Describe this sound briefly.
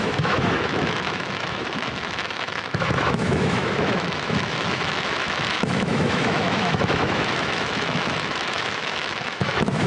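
Aerial firework shells bursting in a professional display.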